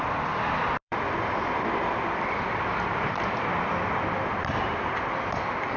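A basketball hitting a concrete outdoor court: three sharp knocks about a second apart, the middle one loudest, over steady outdoor background noise. The sound cuts out briefly about half a second in.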